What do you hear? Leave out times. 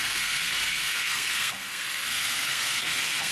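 Onion and zucchini strips sizzling as they are stir-fried in a frying pan, with a wooden spoon tapping and scraping against the pan now and then.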